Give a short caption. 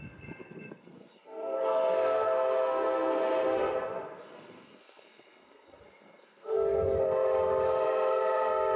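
Amtrak P42DC diesel locomotive's multi-note air horn sounding a series of long and short blasts as the train approaches, a warning for the grade crossings it is nearing.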